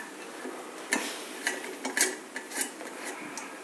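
Small, irregular clicks and ticks of a precision screwdriver working a small screw into a circuit board, about six or seven over a few seconds.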